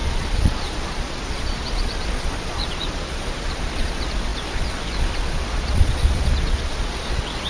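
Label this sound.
wind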